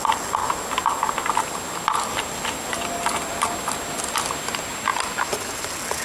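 Dog gnawing on a chew bone: irregular sharp clicks and crunches of teeth on the bone, sometimes in quick clusters.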